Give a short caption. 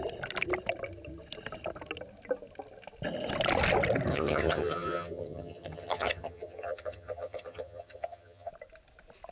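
Scuba diver breathing through a regulator underwater.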